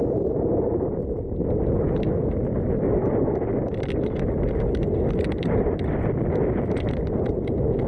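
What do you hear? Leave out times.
Wind rushing over the microphone and snow hissing and scraping under a rider sliding downhill.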